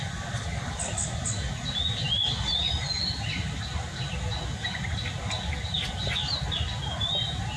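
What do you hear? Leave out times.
Small birds chirping in quick clusters of short, high notes throughout, over a steady low background rumble.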